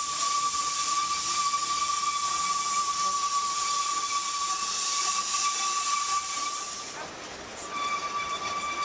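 A narrow-gauge steam locomotive's whistle blown in one long steady blast of about seven and a half seconds over the hiss of steam, stopping briefly and then sounding again near the end.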